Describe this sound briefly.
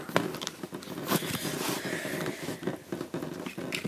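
Handling noise from an iPad being moved and positioned by hand.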